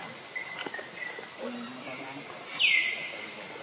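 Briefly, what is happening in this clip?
Steady high insect drone, like crickets or cicadas.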